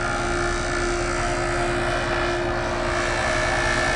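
Portable 12-volt air compressor running with a steady hum while inflating tires through hoses.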